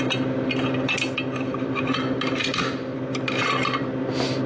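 Small metal parts clinking and clicking as they are handled, in quick irregular taps, over a steady low machine hum.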